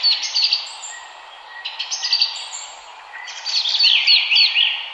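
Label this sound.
songbird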